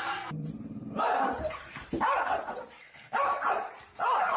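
A small dog barking four times, about a second apart; each bark is short, with a pitch that rises and falls.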